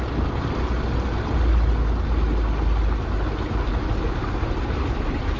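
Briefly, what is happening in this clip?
Spring water gushing from several spouts and splashing into a shallow stone channel, a steady rushing splash.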